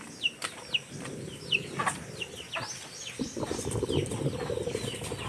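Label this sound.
bird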